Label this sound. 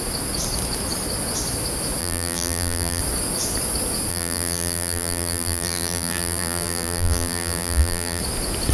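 insects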